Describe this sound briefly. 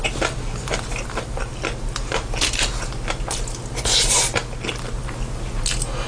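A person chewing and eating with chopsticks: many short wet mouth clicks and smacks, with a steady low hum underneath.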